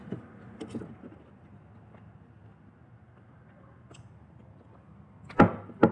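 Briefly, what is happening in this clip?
Close-miked eating of fried chicken: chewing and mouth sounds with scattered small clicks.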